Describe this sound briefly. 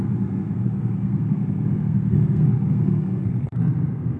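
A car driving, heard as a steady low rumble of engine and road noise.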